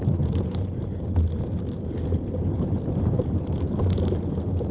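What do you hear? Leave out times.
Wind buffeting the action camera's microphone on a fast mountain-bike descent over a dirt trail, over the rumble of tyres on dirt and many small rattles and clicks from the bike over bumps.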